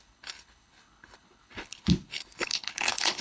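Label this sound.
card pack wrapper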